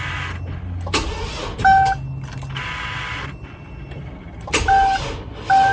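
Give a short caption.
Car keys jangling and handling clicks.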